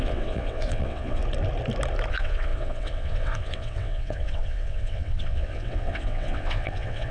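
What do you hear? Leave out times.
Muffled underwater sound heard through a submerged GoPro's waterproof housing: a steady low rumble with scattered clicks and knocks.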